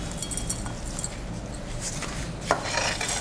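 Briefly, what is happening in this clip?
Paper towel rustling and crinkling as fried grated potato sticks and fried peanuts and nuts are tipped off it into a bowl.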